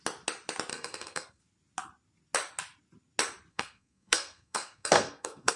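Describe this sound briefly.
Table tennis ball bouncing off a paddle and a wooden floor: a string of sharp clicks, some single and some in quick runs that close up as the ball settles.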